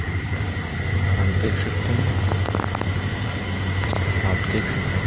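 Steady low hum of a train standing at the station, with a thin high whine running over it. A quick run of sharp clicks or knocks comes about two and a half seconds in, and one more a second later.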